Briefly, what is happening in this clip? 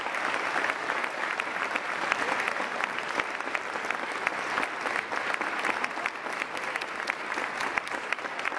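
Audience applauding steadily, many hands clapping together with no let-up.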